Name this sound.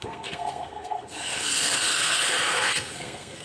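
quenching steel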